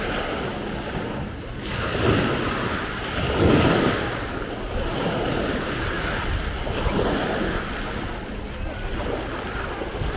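Small waves breaking and washing up the sand at the water's edge, swelling louder about two and three and a half seconds in, with wind rumbling on the microphone.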